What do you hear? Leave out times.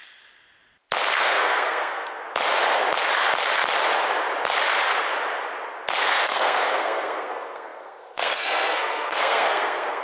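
Arsenal SLR-104FR semi-automatic rifle in 5.45x39mm firing single shots at an uneven pace, about two dozen in all. The loudest shots leave long echoing tails.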